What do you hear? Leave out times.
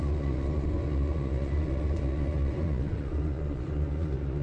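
Scania K280UB city bus on the move, heard from inside its rear cabin. Its rear-mounted diesel engine and driveline keep up a steady rumble, with whining tones that glide up and down in pitch several times.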